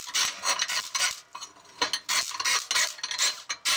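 Edges of drilled holes in a steel plate being chamfered: quick, uneven strokes of metal scraping and rasping on steel.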